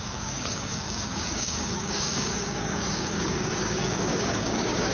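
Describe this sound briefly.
Steady high-pitched insect chorus, one continuous shrill tone that holds unbroken throughout.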